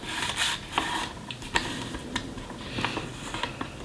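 Paper being handled and cut on a sliding paper trimmer: rustling paper and the blade carriage running along its rail, with light taps and clicks.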